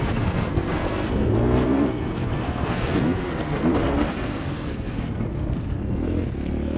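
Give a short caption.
Motocross bike engine heard close up as it is ridden hard around a dirt track, revving up and falling off again and again.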